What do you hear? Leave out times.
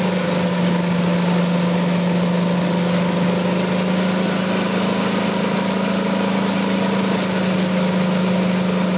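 Radial aircraft engine running on a test stand.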